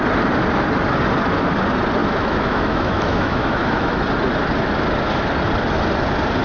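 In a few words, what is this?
road traffic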